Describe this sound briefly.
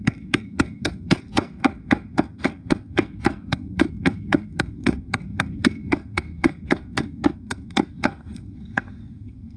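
Hatchet hewing a wooden spoon blank braced on a wooden chopping block.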